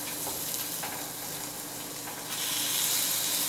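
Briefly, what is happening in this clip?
Homemade caseless chicken sausage links sizzling in a hot enameled cast-iron skillet as they are turned over.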